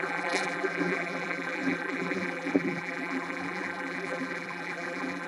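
Amtrak passenger train standing at the platform with its engine running, a steady mechanical noise with a few small knocks about two and a half seconds in.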